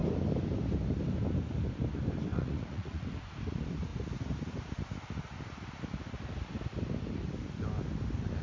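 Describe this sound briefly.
Wind buffeting the phone's microphone in gusts.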